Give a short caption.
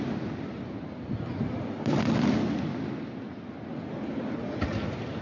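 Aerial fireworks display.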